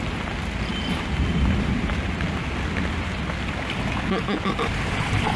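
A hooked carp thrashing at the surface close to the bank, with a quick run of three loud splashes about four and a half seconds in, over steady wind noise on the microphone.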